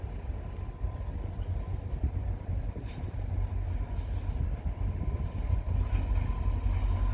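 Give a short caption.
VIA Rail diesel passenger train approaching and passing close by: a deep rumble that grows steadily louder.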